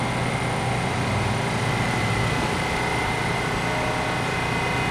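R68 subway train moving along the station platform: a steady running noise of wheels and motors at an even level, with a thin steady high whine through it.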